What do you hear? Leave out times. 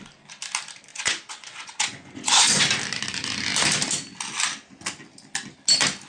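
Several Beyblade spinning tops whirring on a plastic tray and clashing: repeated sharp clacks as the tops strike each other and the tray's rim, coming in bursts of rapid hits.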